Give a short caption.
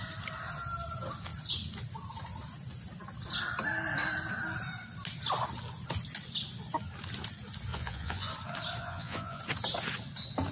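Free-range native chickens clucking and calling, with short high chirps throughout.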